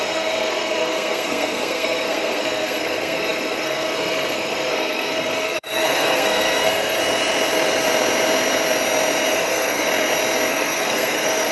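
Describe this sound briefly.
Electric hand mixer running steadily at high speed, its beaters whipping thick cake batter in a bowl.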